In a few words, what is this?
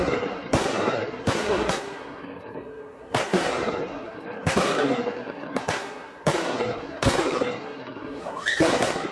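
firework battery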